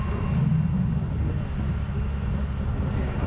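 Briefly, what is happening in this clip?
P-51 Mustang's Merlin V-12 engine droning steadily as the fighter flies in on a pass.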